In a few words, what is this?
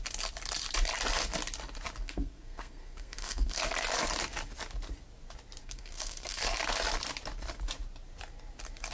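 card pack wrapper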